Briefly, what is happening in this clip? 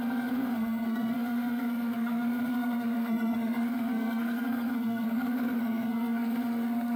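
A motor running steadily at a constant, fairly high pitch.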